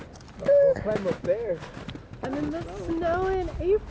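Indistinct voices of other people talking, with no clear words.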